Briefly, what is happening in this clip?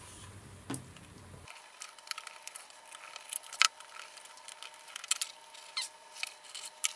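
Screwdriver working small screws out of an aluminium e-bike motor controller case, with irregular clicks and taps as the screws and tools are set down on a cutting mat and the metal case is handled.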